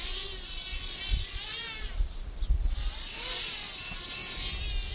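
EMAX NightHawk Pro 280 racing quadcopter's motors and propellers whining, the pitch rising and falling with the throttle as it climbs hard, with wind rumble on the microphone. About two-thirds in, its low-voltage alarm beeps five times in quick succession: the battery voltage is sagging under full throttle.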